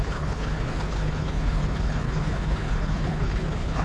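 Small box truck's engine idling, a steady low hum.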